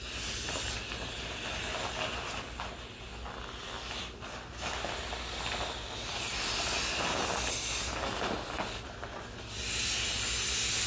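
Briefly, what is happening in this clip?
Yellow vinyl inflatable fish toy being blown up by mouth.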